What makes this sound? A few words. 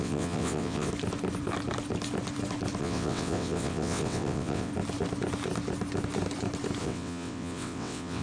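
puppy claws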